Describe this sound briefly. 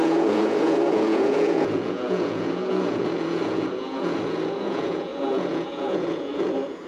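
Saw-Ray magnetic saw's electric motor running as its blade cuts a welded-on steel lug off flush with the plate.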